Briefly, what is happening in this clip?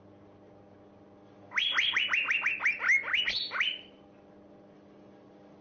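Female Asian fairy-bluebird calling to attract males.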